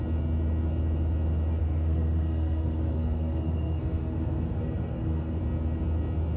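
Airliner cabin noise heard from a window seat: a steady engine drone with a strong low hum. The sound cuts out for an instant near the end, then a similar drone resumes.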